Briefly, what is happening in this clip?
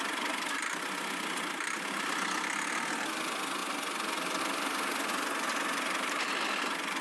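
Steady engine-like running sound, with no deep bass, as a homemade toy mini tractor drives its trolley across sand.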